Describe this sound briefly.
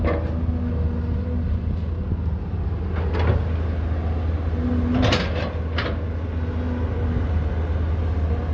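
Diesel engine of a Cat 320 GC excavator running steadily with a low rumble, with several sharp clanks scattered through.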